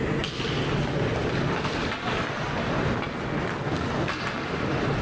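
Ice hockey game heard from the stands: a steady wash of rink noise with scattered sharp clacks of sticks and puck, about eight in a few seconds.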